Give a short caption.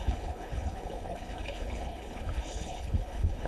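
Muffled underwater sea ambience from a submerged camera: a steady low rush and sloshing of water, dull and without highs, with faint soft ticks now and then.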